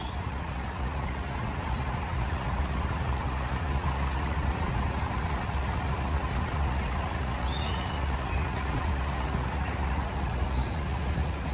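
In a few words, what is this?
bus engine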